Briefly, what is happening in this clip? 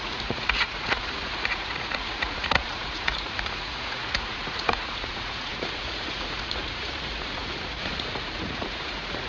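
Steady rain falling.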